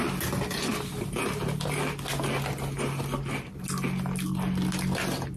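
A person biting into a potato chip with a loud crunch, then chewing it with irregular crisp crunches.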